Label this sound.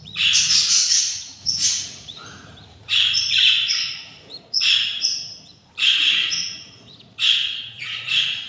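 budgie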